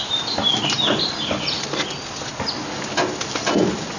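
Small birds chirping in quick high notes, with a few light metallic clinks and one louder knock near the end as a foil pan is slid off a smoker's wire rack.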